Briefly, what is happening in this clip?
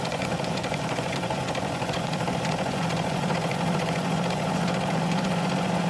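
3D-printed Pelton water turbine and its belt-driven generator running under jets from two garden hoses: a steady mechanical hum over a constant hiss and splash of water spray.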